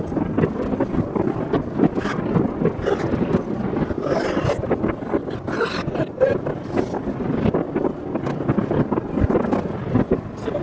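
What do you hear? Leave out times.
Distant fireworks going off over a city: a continuous rumble of many bangs and crackles, with sharper pops standing out now and then.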